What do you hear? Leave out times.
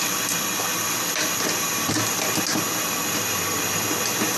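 Cooking oil heating in a frying pan on a gas burner: a faint steady hiss with scattered light ticks.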